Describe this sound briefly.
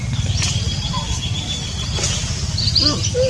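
Short, high-pitched animal chirps and calls, many of them falling in pitch, over a steady low rumble.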